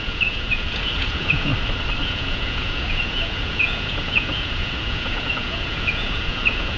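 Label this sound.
capuchin monkey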